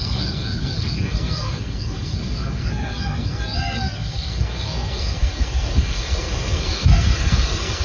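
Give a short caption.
Outdoor ambience: birds chirping in quick repeated series.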